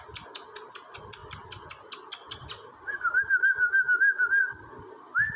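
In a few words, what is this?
human whistle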